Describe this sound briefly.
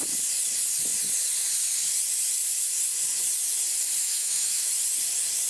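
Airless paint spray gun spraying waterproof, heat-insulating roof coating onto corrugated metal roof sheeting: a steady, unbroken hiss.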